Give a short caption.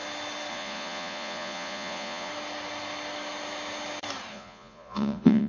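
A handheld electric heat gun runs steadily, its fan motor humming under the rush of blown air as it shrinks clear heat-shrink tubing over a banana plug.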